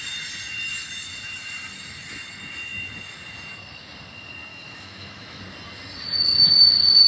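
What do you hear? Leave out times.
Freight cars of an intermodal train rolling past close by, their steel wheels squealing against the rails in long, steady, high-pitched tones that slowly shift in pitch over the rumble of the cars.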